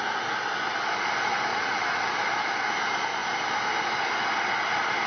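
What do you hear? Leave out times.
Paint-stripper heat gun running steadily, blowing hot air: a steady rush of air over the whine of its fan motor.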